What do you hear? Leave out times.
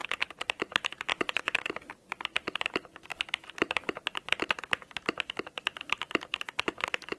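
Fast continuous typing on an Iron180 mechanical keyboard with stock aeboards Raed switches on a brass plate, with plate foam, a tape mod and case dampening, IFK Comfy keycaps and lubed Staebies stabilizers. The keystrokes run in a dense stream with a few brief pauses, and the case dampening covers the case's hollowness.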